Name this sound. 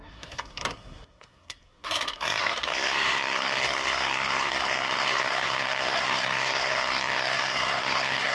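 cordless drill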